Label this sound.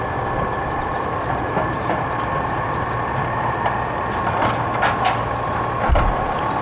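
garbage truck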